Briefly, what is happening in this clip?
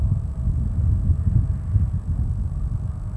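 Wind buffeting a camcorder microphone: a loud, rumbling low roar that keeps wavering.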